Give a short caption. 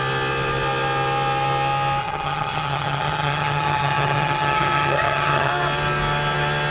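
Rally car engine heard from inside the cabin, pulling hard with its pitch climbing.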